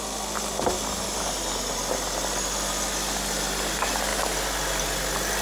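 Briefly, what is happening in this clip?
SsangYong Rexton Sports Khan pickup's diesel engine running at low revs in four-wheel-drive high as it creeps up a rough stony track, with scattered knocks and clicks over the steady engine sound.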